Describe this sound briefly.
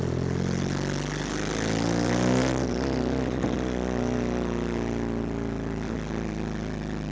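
Mitsubishi Lancer Evolution VIII's turbocharged four-cylinder with an open downpipe.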